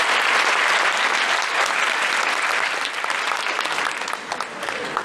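Auditorium audience applauding: dense clapping at first that thins to scattered single claps near the end.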